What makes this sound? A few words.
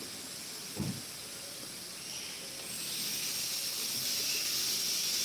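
background noise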